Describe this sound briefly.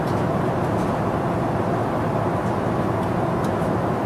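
Steady cabin noise of a Boeing 777-300ER airliner in flight, the even rush and rumble of its engines and the airflow, with a few faint clicks.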